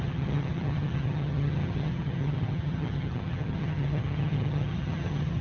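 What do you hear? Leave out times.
Steady low rumble and rushing noise inside the passenger cabin of a Tohoku Shinkansen Hayabusa bullet train running at speed.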